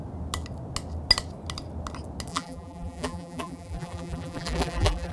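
Metal spoon tapping and clinking irregularly against a glass mixing bowl while stirring beef tallow into softened butter, with one sharper clink about one and a half seconds in.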